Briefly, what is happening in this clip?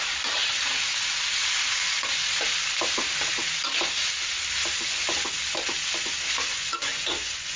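Shrimp and rice sizzling in a metal wok while a metal spatula scrapes and knocks against the pan.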